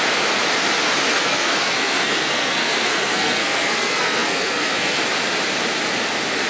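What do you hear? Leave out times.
Surf washing onto a sandy beach: a steady, even rush of breaking waves with no clear pauses between them.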